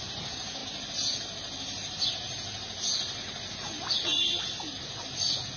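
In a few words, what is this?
bird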